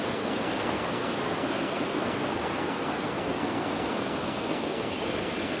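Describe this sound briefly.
Waterfall running through a shell of ice and snow: a loud, steady rush of falling water.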